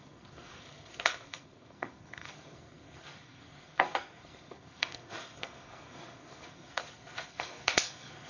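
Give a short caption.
Bubble wrap being trampled by someone in Birkenstock sandals: plastic crinkling with about ten sharp pops at irregular intervals.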